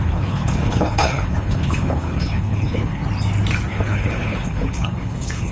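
Fingers mixing rice with dal on a steel plate: soft wet squishing and dripping, with a few small clicks of fingers and ladle against the dishes, the sharpest near the end. A steady low hum runs underneath.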